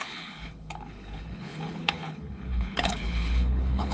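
Used engine oil draining from the 2CV's 425 cc engine into a tin: a low, steady pouring rumble that starts about half a second in and grows louder, with a few short, light clicks along the way.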